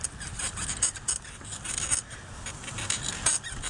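A bicycle being ridden over rough, wet grass: the tyres swish through the grass while the bike rattles and clicks unevenly over the bumps, above a steady low rumble.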